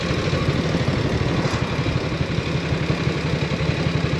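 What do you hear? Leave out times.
1932 Norton 16H's 500cc side-valve single-cylinder engine running while the bike rides along in top gear.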